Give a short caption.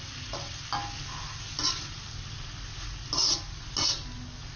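Spatula scraping and knocking against a wok as a vegetable stir-fry is tossed, with a steady sizzle underneath.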